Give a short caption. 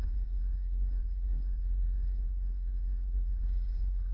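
Steady, loud low rumble inside a car's cabin, with a few faint clicks as something is handled near the camera.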